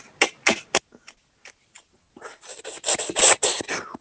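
Four quick, sharp clicks about a quarter of a second apart in the first second. Near the end comes a soft, brief rubbing hiss.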